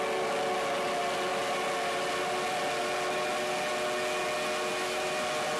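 D51 steam locomotive's whistle sounding one long, steady blast of several notes at once, the departure signal. It cuts off suddenly near the end.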